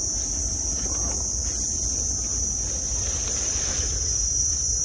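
Insect chorus shrilling steadily at a high pitch without a break, over a low rumble.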